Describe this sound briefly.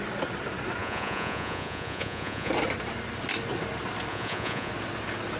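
Land Rover Discovery 2 Td5's five-cylinder turbodiesel running as it drives slowly, heard from inside the cabin.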